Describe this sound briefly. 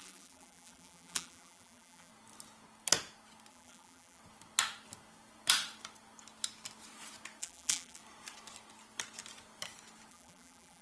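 Sharp plastic clicks and snaps at irregular intervals, well over a dozen, as the LG K50's middle frame is pried loose from the phone. A faint steady low hum runs underneath.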